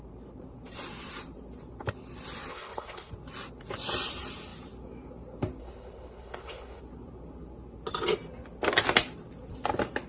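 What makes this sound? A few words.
sugar bag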